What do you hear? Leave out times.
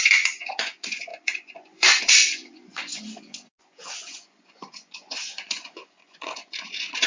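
Irregular clicks, taps and scrapes of hard plastic as the orange housing of an Electrolux Ergorapido cordless stick vacuum is handled and pulled apart around its motor and circuit board on a wooden workbench.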